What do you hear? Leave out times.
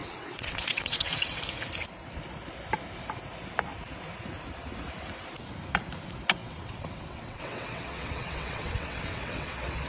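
Food hissing in a metal pan over a wood fire, with a few sharp clicks of a wooden spoon against the pan as the chopped vegetables are stirred. The hiss changes level abruptly a few times.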